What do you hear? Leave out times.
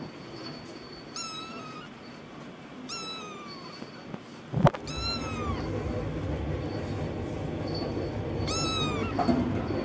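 Young kittens meowing.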